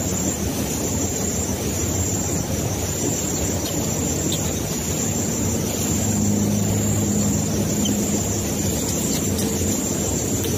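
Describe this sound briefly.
Steady chirring of insects over a low outdoor hiss, with no clear bird calls.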